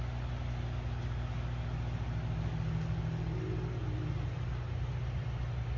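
Aquarium equipment running: a steady low electrical hum with a constant hiss behind it.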